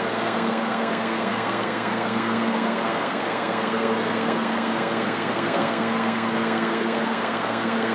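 Steady hum and hiss of a standing R160 subway train at the platform, its air-conditioning and onboard electrical equipment running, with a steady low droning tone.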